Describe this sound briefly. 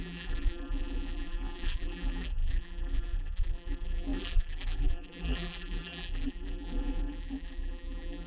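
Dirt bike engine being ridden, its pitch rising and falling with the throttle, under a heavy low rumble and a few sharp knocks.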